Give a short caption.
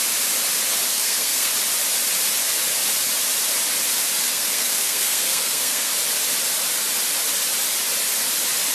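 Waterfall of about 7 m with a strong flow, water pouring over rock and crashing into its plunge pool: a steady, loud rushing hiss.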